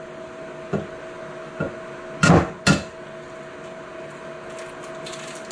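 An egg knocked against the rim of a mixing bowl to crack it one-handed: two light taps, then two sharp knocks about half a second apart.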